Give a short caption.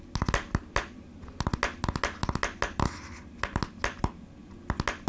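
Fingers tapping in rhythmic ASMR fashion, sharp taps in quick groups with short pauses between them.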